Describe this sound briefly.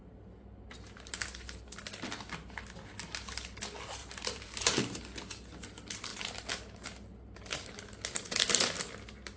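Clear plastic packaging sleeve crinkling as it is handled and opened.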